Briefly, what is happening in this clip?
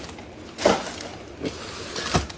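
Foil trading-card packs crinkling and rustling as a stack of them is handled and squared up on a tabletop, with a few sharper crackles.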